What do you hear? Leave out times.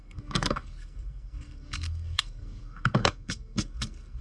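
Craft ribbon being handled and arranged by hand: irregular crinkling rustles and many sharp light clicks, over a low steady hum.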